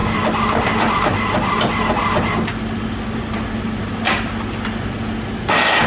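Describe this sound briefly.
HP Envy Pro 6455 all-in-one inkjet printer running a copy job, its document feeder pulling the original through the scanner while the print mechanism feeds and prints a page. It is a steady mechanical whirr with a low hum and frequent short clicks.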